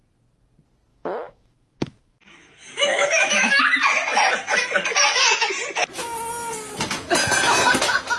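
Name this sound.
baby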